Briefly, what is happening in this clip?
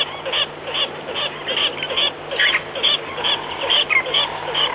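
Wild birds calling.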